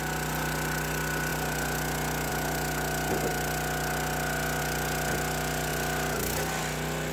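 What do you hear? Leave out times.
Small gas engine of a County Line hydraulic log splitter running steadily at full throttle while logs are split. Its note dips briefly a few times.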